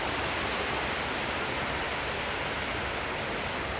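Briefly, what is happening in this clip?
Sea surf: a steady, continuous rushing wash of waves, rising and falling only slightly and slowly.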